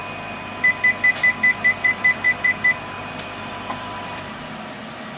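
Control-panel beeper of a 308R vacuum coating unit sounding during its shutdown sequence: a single short high beep, then a quick run of about eleven beeps, some five a second. A steady machine hum underneath drops away about four and a half seconds in.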